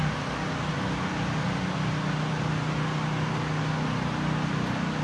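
Steady hum and hiss of indoor ventilation or air conditioning, even throughout with a low drone beneath a broad airy hiss.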